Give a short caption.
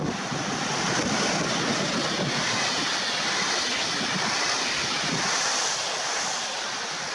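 Intercity passenger train hauled by an EP08 electric locomotive passing through at speed without stopping.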